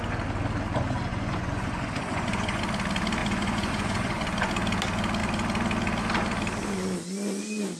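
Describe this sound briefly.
An engine running steadily.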